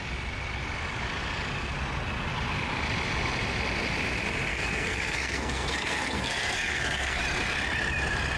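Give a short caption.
Brushed electric motor and gears of a 1/10 Helion Dominus 10SC short-course RC truck whining as it drives.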